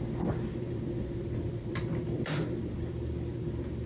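Adidas Human Race NMD sneakers stepping and shuffling on carpet: a few soft taps and scuffs over a steady low hum, with one sharp click about two and a half seconds in.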